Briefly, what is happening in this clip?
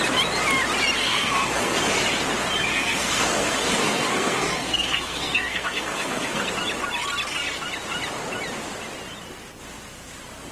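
Outdoor ambience: many birds chirping over a steady hiss.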